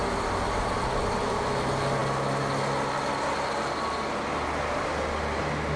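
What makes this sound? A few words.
diesel train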